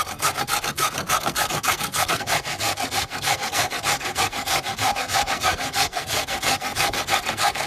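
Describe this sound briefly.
Raw carrots being grated by hand on a metal box grater.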